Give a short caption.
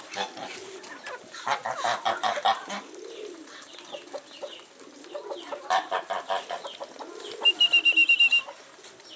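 Free-ranging chickens clucking in several bursts of rapid calls, over a continuous low chatter of other poultry.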